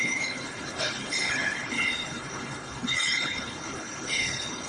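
Short, high metallic squeaks, several tones at once, coming in irregular bursts about once a second: a caliper's steel jaws scraping across a turned metal part as it is measured.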